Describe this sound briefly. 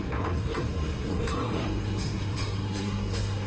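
Ratchet wrench clicking in short runs as the engine-oil drain bolt under a Royal Enfield GT650 is loosened.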